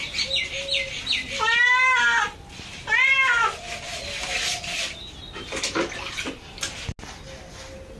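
A cat meowing twice: two drawn-out calls about a second and a half apart, the first the longer. A few short high chirps come just before them.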